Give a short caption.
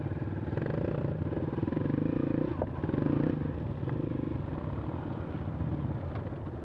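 Honda CRF 230 trail bike's single-cylinder four-stroke engine running at low, uneven revs while riding slowly over rough grass, heard from on the bike. Occasional short clicks and knocks from the bike jolting over the ground.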